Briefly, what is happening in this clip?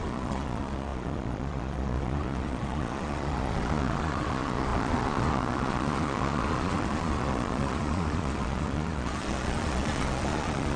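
Road traffic noise: a steady rushing hiss with a heavy low rumble, swelling a few times as vehicles pass.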